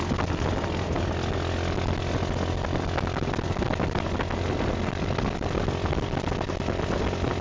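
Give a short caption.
Roketa 250cc dune buggy's CN250 single-cylinder four-stroke engine running steadily through its exhaust while driving, with road and wind noise.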